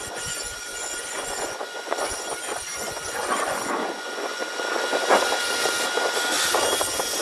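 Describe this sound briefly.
A steel blade is ground on a bench grinder: a rough, uneven scraping over a thin steady whine.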